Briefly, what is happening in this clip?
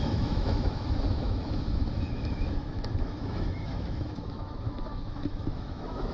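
Snowboard sliding down a snow slope: a continuous rumbling scrape of the board on the snow.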